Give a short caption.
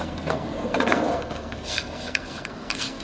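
Skateboard wheels rolling over rough concrete, with several sharp clacks of the board popping and landing.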